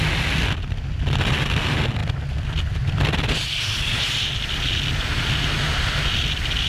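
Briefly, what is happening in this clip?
Freefall wind rushing hard over the microphone of a skydiver's body-mounted camera.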